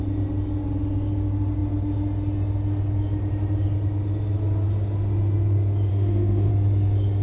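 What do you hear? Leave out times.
Metro-Cammell (MLR) electric train running, heard from inside the passenger car: a heavy, bass-heavy hum from its DC traction motors, which the uploader puts down to the motors' age.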